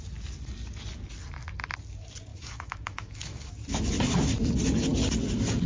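Gloved hands handling raw rolled skirt steak and butcher's twine on a wooden cutting board: faint rustles and small clicks at first, then, about three and a half seconds in, a louder, steady rustling and scraping of meat and glove.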